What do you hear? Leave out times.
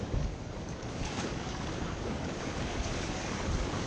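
Rushing whitewater of a rocky river rapid, heard through an action camera's microphone.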